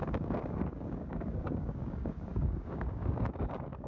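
Wind buffeting the microphone of a phone filming from a moving car's window, a loud, gusty rumble that rises suddenly just before and falls away just after.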